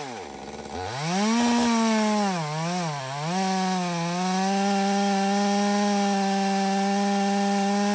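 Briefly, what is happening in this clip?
Gas two-stroke top-handle chainsaw running at high revs through a large log, its pitch sagging as it bogs under load in the cut.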